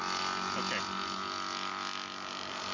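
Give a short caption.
Engine of a large remote-controlled model aeroplane running steadily in flight, holding an even pitch.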